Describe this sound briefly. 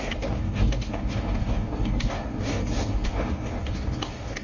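Close-up eating sounds from spicy braised carp: wet chewing and lip-smacking, with chopsticks clicking against the plate and bowl in many small, irregular clicks.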